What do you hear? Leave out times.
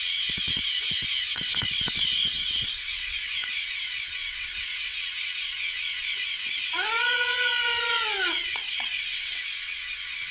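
A LEGO Technic air compressor, several small electric motors driving pneumatic pumps, runs with a steady buzzing chatter.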